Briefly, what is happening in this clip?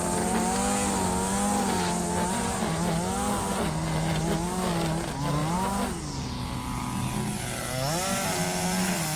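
Two-stroke gas string trimmer running at high throttle.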